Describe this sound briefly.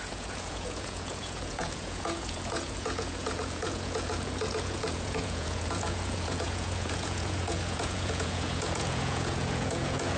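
Greenhouse overhead sprinkler irrigation spraying water with a steady hiss.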